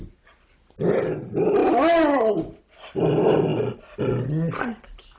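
Dogs 'talking': long, growly vocal calls. One dies away at the start, then about half a second in come three more of roughly a second each, the first rising and then falling in pitch.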